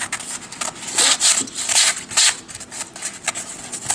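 A 3D-printed plastic twisty puzzle being turned by hand: an irregular run of quick clicks and scrapes as its pieces turn against each other.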